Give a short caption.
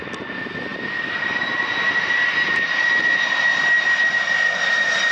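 Lockheed C-5 Galaxy's four turbofan engines on landing approach: a jet roar with a strong high whine.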